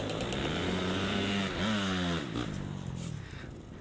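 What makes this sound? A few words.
dirt bike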